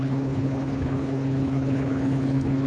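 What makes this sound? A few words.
machine hum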